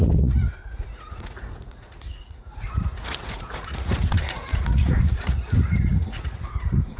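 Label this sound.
trampoline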